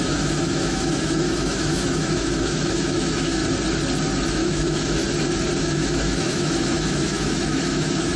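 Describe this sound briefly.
CNC milling machine running a drilling cycle under flood coolant: a steady spindle and cutting hum with a constant spray of coolant, and a few steady tones held through.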